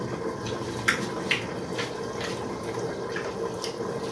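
A few faint, short clicks scattered over a low, steady hum; the two clearest come about a second and one and a half seconds in.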